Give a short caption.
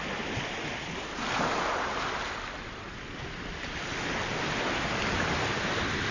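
Small ocean waves breaking and washing up a beach.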